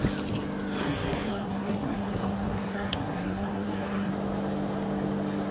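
Steady mechanical hum aboard a bass boat, holding a few low pitches without change, with a couple of light knocks near the start.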